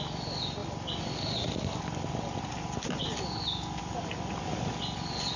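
Tropical riverside forest ambience: a steady high insect drone, with a short chirping call repeated roughly once a second and a couple of sharp clicks. The sound drops suddenly to a quieter background near the end.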